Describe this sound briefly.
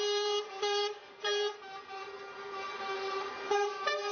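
Lorry air horns sounding from a passing truck convoy, several horns overlapping in long held chords.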